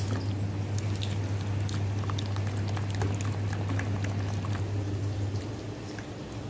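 A hand squishing and mixing a thick yogurt spice marinade in a bowl: wet squelches and irregular small clicks. A steady low hum runs beneath and drops away about five and a half seconds in.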